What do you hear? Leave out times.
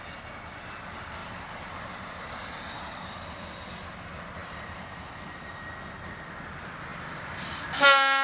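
Diesel locomotive's air horn sounding four blasts, the last the longest: the warning signal for a road grade crossing.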